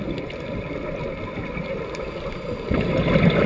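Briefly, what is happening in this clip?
Underwater scuba breathing through a regulator.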